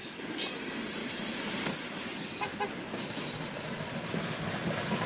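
A freight train of loaded coal hopper cars rolling past, a steady noise of wheels on the rails broken by a few sharp clanks.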